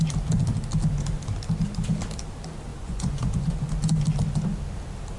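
Light keystrokes on a computer keyboard, a scattering of faint clicks as a password is typed in at a sudo prompt.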